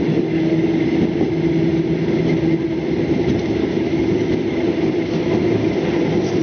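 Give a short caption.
Electric multiple unit commuter train running through the station yard, heard from inside its rear cab.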